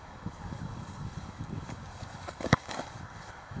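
A football kicked on the half volley: one sharp thud of boot on ball about three-quarters of the way through, over a low rumble of wind on the microphone.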